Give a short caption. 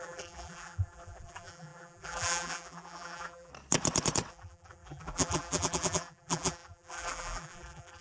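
Paintball markers firing.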